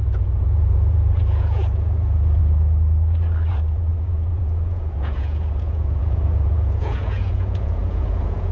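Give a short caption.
Chevrolet Silverado plow truck's engine running, a steady low drone whose pitch steps up and down several times as the truck works.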